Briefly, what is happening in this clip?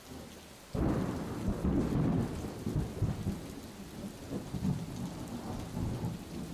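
Thunderstorm.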